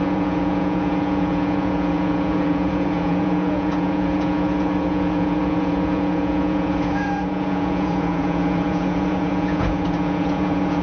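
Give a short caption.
Frick sawmill running at a steady speed, a loud, unchanging machine hum that holds one pitch.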